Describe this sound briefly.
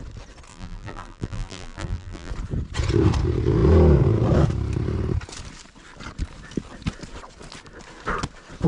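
A bike riding over a rough, rocky trail: continuous irregular clattering and rattling knocks over a rumble of wind on the microphone.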